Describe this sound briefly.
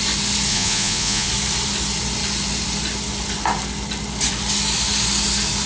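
Pancake batter sizzling on a hot stovetop griddle, a steady high hiss.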